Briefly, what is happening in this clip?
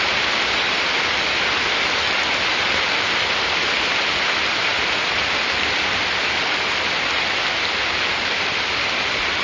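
Rain falling as a steady, even hiss that grows slowly quieter.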